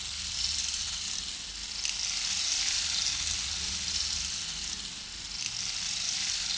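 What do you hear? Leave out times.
A faint, steady hiss, like sizzling, slowly swelling and easing, with a low hum underneath and a couple of soft clicks.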